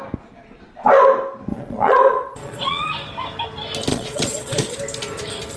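A bulldog barks three times, short and loud. Quieter clattering with high squeaky glides follows.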